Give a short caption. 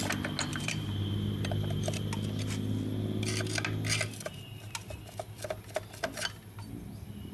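Metal clicks and clinks as a steel pry bar levers at the final-drive gear-case cover of a Yamaha Mio scooter, gently working it loose.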